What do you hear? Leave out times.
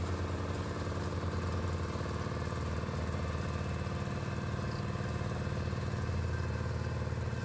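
Small single-cylinder engine of a walk-behind double-drum roller running steadily at a constant speed on the gravel road base, a low even drone.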